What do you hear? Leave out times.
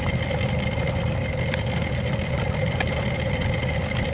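Julinder Royal XPB75-2008 single-tub washing machine running its wash cycle, its motor humming steadily as it turns the clothes in the water.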